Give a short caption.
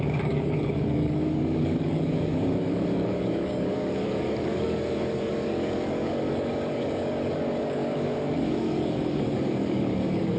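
Dirt-track race car's engine heard from inside the cockpit at racing speed. Its pitch climbs, drops off and climbs again several times as the car goes down the straights and through the turns.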